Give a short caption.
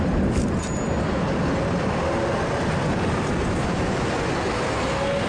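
Steady road-traffic and riding noise picked up by a camera on a moving bicycle.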